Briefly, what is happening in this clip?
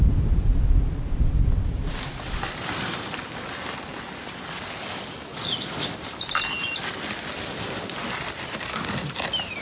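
Outdoor ambience.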